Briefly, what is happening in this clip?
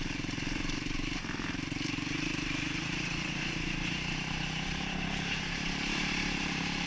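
Yamaha YFZ450R quad's single-cylinder four-stroke engine running under way, revs rising and falling as it is ridden over rough ground.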